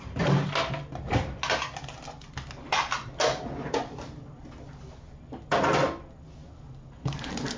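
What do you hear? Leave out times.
Hands opening and unwrapping a sealed hockey card box: irregular clicks, taps and rustles of cardboard and plastic packaging.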